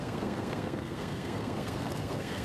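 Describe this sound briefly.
Wind buffeting the microphone of a camera moving along a road: a steady rushing noise, with a few brief louder gusts.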